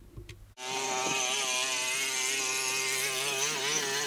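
A glow-fuelled two-stroke nitro RC engine running steadily with a high-pitched whine that wavers slightly in pitch. It starts abruptly about a second in, after a moment of near quiet.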